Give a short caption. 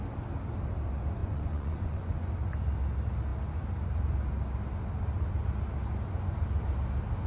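Diesel freight locomotive approaching slowly, a low engine rumble growing gradually louder.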